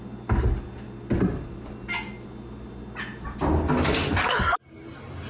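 A cat meowing a couple of times among heavy thumps, then a loud clattering burst that stops abruptly.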